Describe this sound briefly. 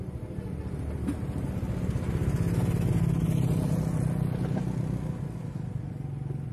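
Motorcycle riding past close by.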